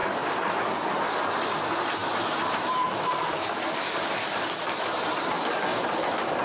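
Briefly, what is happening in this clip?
Small 18-inch gauge steam locomotive running with a steady hiss of steam, together with the clicking of its wheels over the rails.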